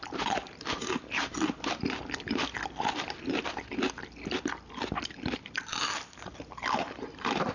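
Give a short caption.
Close-miked eating: repeated crisp crunching bites and chewing of raw celery and carrot sticks, full of quick crackles.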